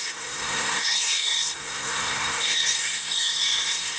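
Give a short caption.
Handheld rotary tool with a sanding drum grinding the edge of a knife blade.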